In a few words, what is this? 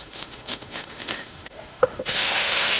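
water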